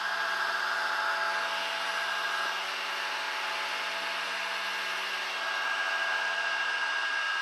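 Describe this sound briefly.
Light Machines Corporation benchtop CNC mill cutting acrylic with a 1/8-inch two-flute carbide end mill at 5000 rpm: a continuous machining whine with a steady high tone and a lower hum that pulses slowly.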